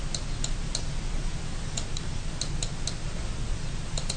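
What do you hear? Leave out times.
About a dozen irregular, sharp clicks from computer input devices (mouse buttons and keys) over a steady low hum.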